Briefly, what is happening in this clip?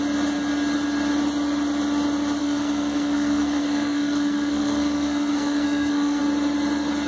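Besan (gram flour) pulverizer running steadily at full speed, grinding: a loud, even motor hum with one strong steady tone over a dense rushing noise.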